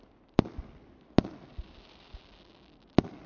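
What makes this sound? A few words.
fireworks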